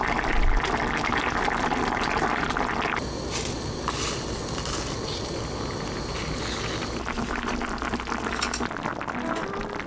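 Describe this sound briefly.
Thick red stew boiling hard in a pot: a dense, steady crackle of bubbles popping.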